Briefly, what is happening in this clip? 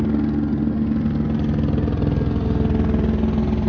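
A helicopter flying low overhead.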